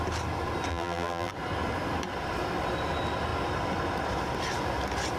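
Metal spoon scraping and stirring a thick tomato-and-onion sauté against the bottom and sides of an aluminium pot, in short strokes about every half second, with a sharp knock about a second in. Under it runs a steady rumbling background noise.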